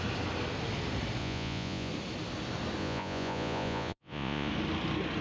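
Steady, loud mechanical running noise with a hiss, cutting out for an instant about four seconds in, then carrying on.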